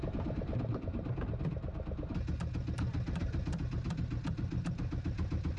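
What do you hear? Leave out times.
A fishing boat's engine running steadily with a fast, regular beat.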